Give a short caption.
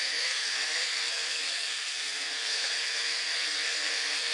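Sharper Image DX-4 quadcopter hovering, its four motors and propellers giving a steady high-pitched whine.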